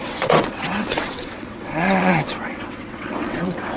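Short strained grunts of effort, the longest about two seconds in, with a couple of sharp knocks and rattles near the start, over a steady background drone.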